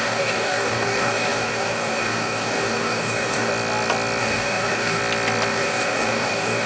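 Steady electric whir of a BGA rework station's heaters and cooling fans running while a laptop GPU is heated toward solder-melting temperature, with a few faint ticks scattered through.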